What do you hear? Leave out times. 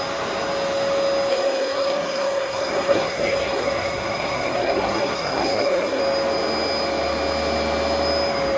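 Vax Platinum Power Max upright carpet washer's motor running steadily, with a constant whine over a rushing suction noise.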